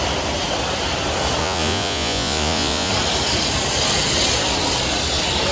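Steady low rumble and hiss of a large airport terminal hall, with no distinct sounds standing out.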